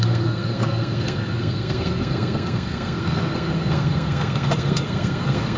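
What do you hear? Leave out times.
Steady cabin noise of a parked Boeing 777-200 airliner, heard from a window seat, with scattered faint clicks.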